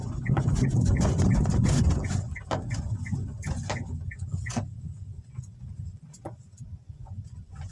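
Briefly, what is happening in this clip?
Inside the cabin of a 2012 Kia Rio hatchback.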